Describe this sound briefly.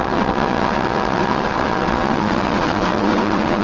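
Engine of a 2017 Kawasaki SX-R 1500 stand-up jet ski, its four-stroke inline four, running steadily under way, with wind and water rushing past.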